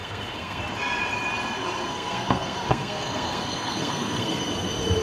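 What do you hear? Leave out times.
Tram running past close by on street rails.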